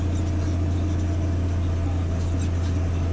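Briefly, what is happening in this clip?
Massey Ferguson 8210 tractor engine running steadily under load while pulling a disc harrow through a mustard cover crop, an even, low drone.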